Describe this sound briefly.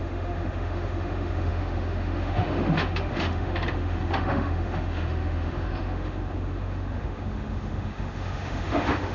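Caterpillar hydraulic excavator's diesel engine running steadily under digging work, with several sharp clanks as the bucket works the soil.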